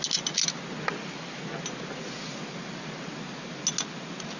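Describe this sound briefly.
Climbing hardware clinking: carabiners and trad protection knocking together.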